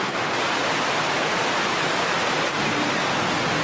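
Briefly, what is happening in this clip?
Steady rushing of flowing water from the mountain stream and falls, an even hiss with no changes.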